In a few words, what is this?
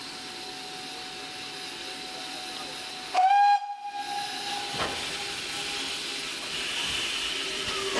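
steam locomotive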